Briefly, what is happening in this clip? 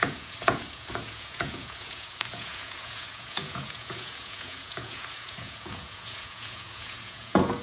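Thickly sliced onions sizzling in hot oil in a deep frying pan while a wooden spatula stirs them, scraping and tapping against the pan. The taps come irregularly over a steady hiss.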